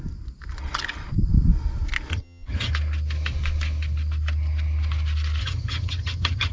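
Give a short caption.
Eggs being cracked against the rim of a plate.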